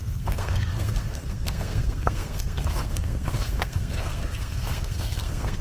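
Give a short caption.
Dogs and a person moving through grass: scattered footfalls, rustling and small clicks over a steady low rumble, with no barking.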